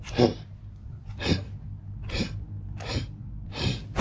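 A man's short, sharp nasal breaths, five in a row, about one a second, over a faint steady low hum.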